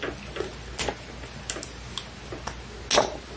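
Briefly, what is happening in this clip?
A few faint, scattered metallic ticks and clicks of a lock pick working the pins of a cross-key padlock under heavy tension.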